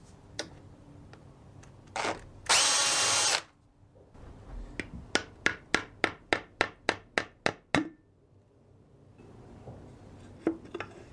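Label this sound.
cordless drill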